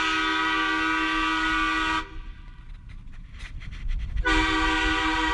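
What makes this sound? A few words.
train horn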